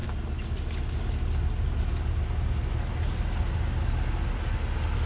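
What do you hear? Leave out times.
Pickup truck engine running as the truck backs a boat trailer down a launch ramp.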